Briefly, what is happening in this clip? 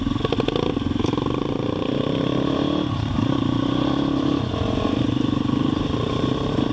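Dirt bike engines running under way on a dirt track, their pitch rising and falling several times with throttle and gear changes.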